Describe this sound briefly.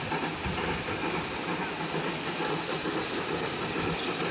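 Steam locomotive working a train towards the listener: a steady mix of exhaust and wheel-on-rail noise, slowly getting louder.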